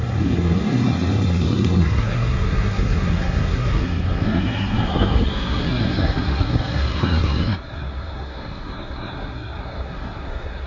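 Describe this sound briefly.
Motorcycle engine, on a Honda ST sport-touring bike, pulling away and accelerating, its tone rising in pitch again and again as it goes up through the gears, across several cut-together riding clips. In the later part, wind noise on the microphone takes over.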